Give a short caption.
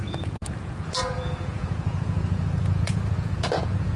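Raw sea crabs being broken apart by hand over an aluminium bowl.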